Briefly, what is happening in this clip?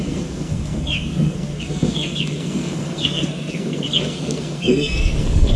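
Songbirds chirping in shoreline trees.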